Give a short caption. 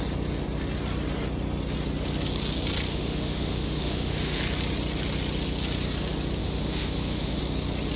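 A John Deere tractor's diesel engine left running at a steady idle.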